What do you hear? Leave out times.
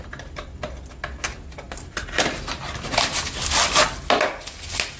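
Unpacking.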